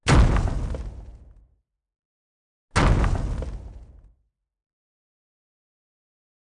Sound effects > Natural elements and explosions
medium rock boulder explosion sound 12182025
custom sounds of medium rock explosion sounds. can be used when giants or characters destroy buildings, concrete or brick walls.
rock, boulder, cannon, detonate, impact, break, choom, crack, demolition, attack, explosion, bomb, explosive, anime, blast, debris, fate, explode, boom, detonation, earth, destruction